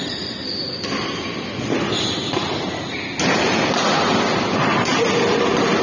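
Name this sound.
badminton racket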